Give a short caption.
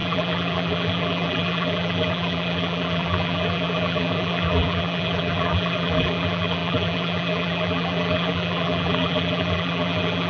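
Aquarium air pump humming steadily, with the air stone's stream of bubbles fizzing in the water.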